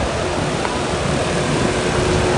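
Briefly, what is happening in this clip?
Steady outdoor street noise: a low rumble.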